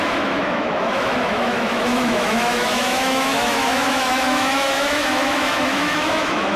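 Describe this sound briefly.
Two midget race cars' engines running hard around a dirt oval, the pitch rising and falling continuously as they throttle through the turns and down the straights.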